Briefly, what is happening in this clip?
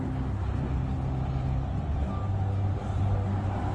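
Street traffic on a wet road: a low, steady vehicle engine hum.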